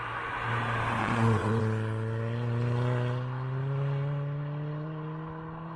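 Tuned Ford Fiesta ST with a Revo RT330 upgraded turbo driving past under acceleration. A rush of road noise as it approaches, then about a second in a steady engine note that climbs slowly in pitch as it pulls away, fading near the end.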